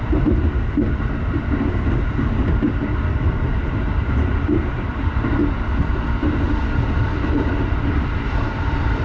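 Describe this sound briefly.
Electric train running along the track, heard from inside the cab.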